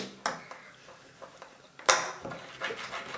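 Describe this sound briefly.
Plastic Play-Doh molds and tools knocking and clattering on a table.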